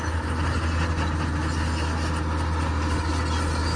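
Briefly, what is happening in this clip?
Heavy diesel earthmoving machinery running steadily under load, with a strong low engine drone.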